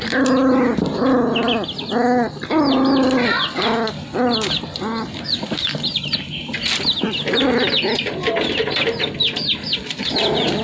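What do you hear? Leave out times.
Animal calls: puppies whining and yipping as they play-fight, mixed with a hen clucking.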